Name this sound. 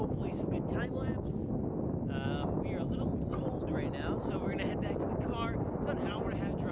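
wind noise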